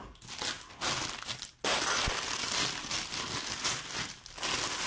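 Plastic bag crinkling in bursts as a wrapped kadai is handled and unwrapped, loudest from about two seconds in.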